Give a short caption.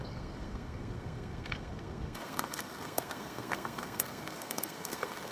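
Plastic and small metal parts of an RC car kit being handled and fitted together by hand, giving scattered sharp clicks.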